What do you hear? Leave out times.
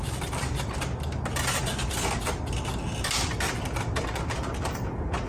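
Irregular light clicking and tapping of small metal and plastic parts and tools being handled behind the grille and headlight of an SUV's front end.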